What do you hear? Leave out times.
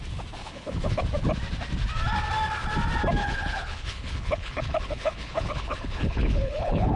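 Chickens clucking.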